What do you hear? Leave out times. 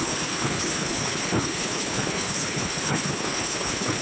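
Steady high-pitched insect chorus.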